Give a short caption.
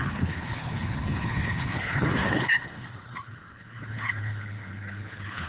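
Riding noise from a bike whose wheel has a soda can caught on it, the can rubbing against the tyre hard enough to smell of burning rubber, mixed with wind on the microphone.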